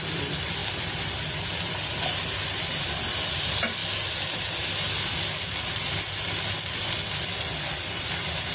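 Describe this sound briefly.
Sliced white cucumber stir-frying with ginger and dried shrimp in a hot pan: a steady sizzle, with stirring strokes now and then.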